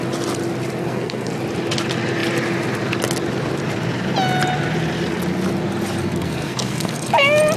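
Two short, high animal cries with a mewing quality, about three seconds apart. The second is louder and drops in pitch.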